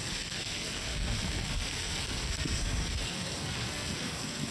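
Heavy rain falling steadily and splashing on wet stone paving, with scattered sharper drop hits. A low rumble swells in about a second in and fades after about two seconds.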